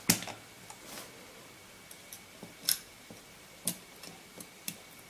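A handful of faint, sharp clicks, spaced roughly a second apart, from metal tweezers and a thin metal ring being fitted onto a camera lens body.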